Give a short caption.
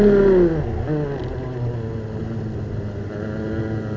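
Two-stroke racing kart engine under full throttle, heard from on board.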